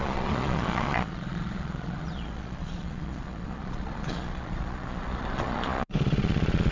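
Voices over a low steady hum, then, after a sudden cut, a KTM RC motorcycle's single-cylinder engine idling with an even low pulse, a man talking over it near the end.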